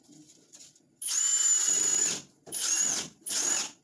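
Power drill driving screws into a drywall sheet, its motor whining in three bursts: one long run of about a second, then two shorter ones in quick succession.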